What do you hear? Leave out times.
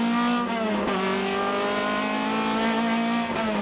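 Alfa Romeo race car engine heard on board at racing revs. Its pitch climbs through each gear and drops sharply at every upshift and under braking, over and over.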